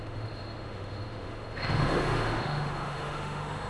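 A motorcycle or scooter engine runs in the workshop with a steady low hum. About two seconds in it swells louder, then eases back near the end.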